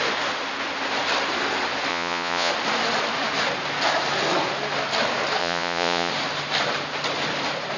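Wet concrete sliding down a metal chute in a steady rushing wash, with an engine running low underneath. Shovels and rakes scrape through the poured concrete now and then.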